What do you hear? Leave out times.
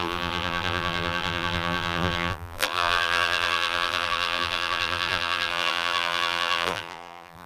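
Chevrolet S10 pickup that has sat for a long time, started off a jump pack.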